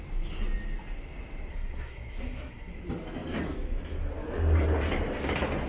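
Low hum of a passenger lift, with the knocks and slide of its doors opening, then hall ambience as someone steps out. The low hum swells about five seconds in.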